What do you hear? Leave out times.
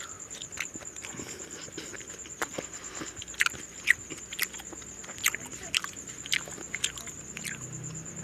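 A person eating rice and mutton curry by hand, close to the microphone.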